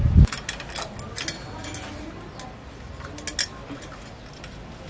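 Bicycle chain clicking and clinking against metal as it is handled and fed onto the steel chainring, in irregular light clicks. A dull thump comes right at the start.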